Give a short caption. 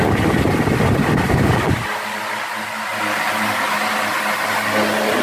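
Electric desk fans running: a steady low motor hum under the rush of the spinning blades.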